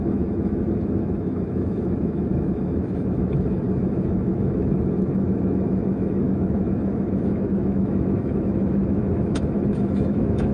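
A car driving at steady speed on a paved road, heard from inside: an even engine and tyre rumble with a low steady hum, and a few light clicks near the end.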